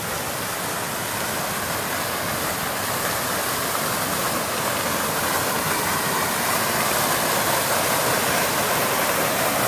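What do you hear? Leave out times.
Waterfall plunging into a pool, a steady rush of falling water.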